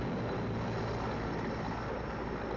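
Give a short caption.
Sikorsky S-64 Skycrane heavy-lift helicopter flying away.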